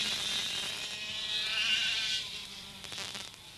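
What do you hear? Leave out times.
Two-stroke racing kart engines buzzing at high revs as karts pass close by, the pitch rising and falling.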